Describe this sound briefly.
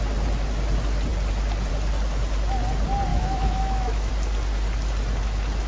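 Steady background hiss with a low hum underneath, the noise floor of the voice-over recording.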